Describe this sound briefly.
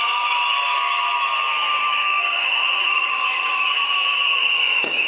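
Crowd cheering, with many children screaming in one long, high-pitched scream.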